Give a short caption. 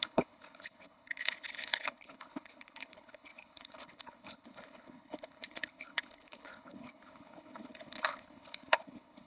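Irregular metallic clicks, taps and scrapes of a hand tool working on the carburetor fittings of a Honda Dio scooter.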